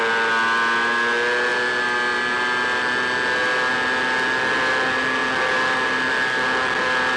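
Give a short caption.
Easy Star RC plane's electric motor and propeller running steadily under power as a hum with several pitches.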